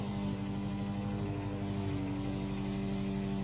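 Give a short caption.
Walk-behind petrol lawn mower engine running at a steady speed while the mower stands still, not cutting.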